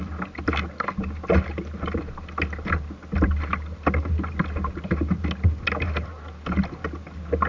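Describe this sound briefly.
Irregular knocks and thumps on a small fibreglass boat's deck and hull, picked up through the deck-mounted camera, over a steady low rumble, as people move about and a netted fish is brought aboard.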